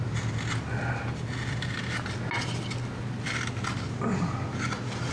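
Soft V tool cutting short strokes into a wooden carving: quiet paring and scraping with a few sharp clicks, the loudest about two seconds in, over a steady low hum.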